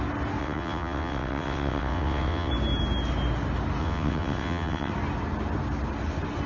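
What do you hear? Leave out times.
A motor vehicle engine running steadily with a constant hum, under a steady rush of noise.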